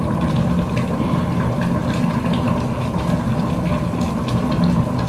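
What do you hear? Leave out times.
Steady hiss and low hum of kitchen background noise, with faint scattered ticks.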